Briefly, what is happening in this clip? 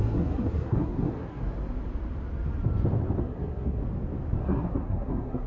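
Fireworks display: a dense, continuous rumble of overlapping booms and bangs.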